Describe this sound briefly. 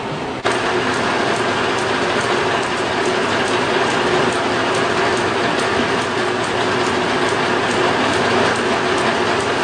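Hamilton metal lathe running: a steady machine hum with a quick, even clatter of its gears.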